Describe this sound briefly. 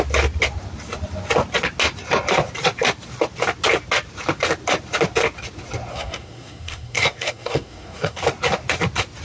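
A deck of cards being shuffled by hand: quick runs of soft flicking clicks as the cards riffle and slap together, broken by a few short pauses.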